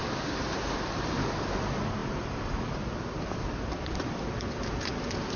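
Steady rumble of ocean surf and wind on the microphone, with a few small clicks and taps in the last second and a half.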